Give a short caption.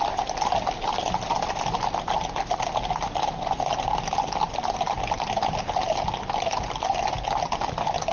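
Hooves of a column of cavalry horses clip-clopping irregularly on the road, over the steady murmur of a large crowd.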